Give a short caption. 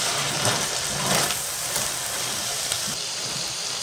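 Chicken strips and julienned carrots sizzling in oil and soy sauce in a wok, stirred with a silicone spatula.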